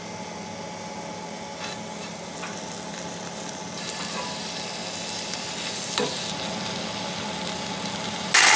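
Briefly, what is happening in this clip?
Cylindrical rice cakes on wooden skewers frying lightly in oil in a nonstick pan.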